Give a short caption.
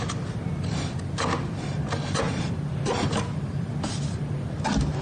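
A cat's paw scratching and tapping at a cardboard box: a few short, scattered scrapes and taps over a faint steady hum.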